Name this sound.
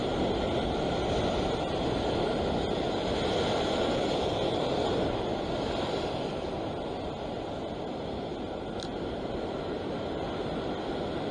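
ocean waves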